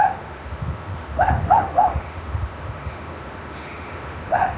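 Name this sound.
dog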